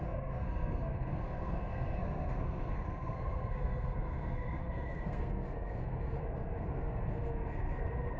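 Dubai Metro train running at speed, heard from inside the passenger car: a steady low rumble of wheels on rail with a faint steady whine over it.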